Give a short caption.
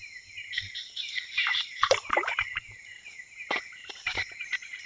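Forest insects chirping in a steady rhythm over a continuous high-pitched insect drone, with a few sharper calls or clicks over them.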